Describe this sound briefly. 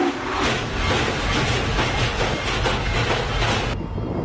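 Union Pacific Big Boy 4014 steam locomotive running past at close range, a loud, dense mechanical rush.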